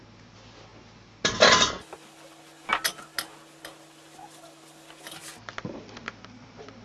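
Stainless steel pot and perforated steamer basket being handled on a stovetop: metal clatter and clinks, with a short loud rattle about one and a half seconds in and a few sharp clinks a little later.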